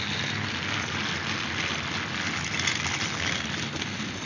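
Battery-powered Thomas the Tank Engine toy train running on plastic track under the load of a long string of cars: a steady whirring of its small motor with the rattle of wheels on the track.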